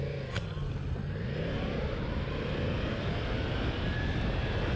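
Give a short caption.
Yamaha MT-10's crossplane inline-four engine on its stock exhaust, running on the move.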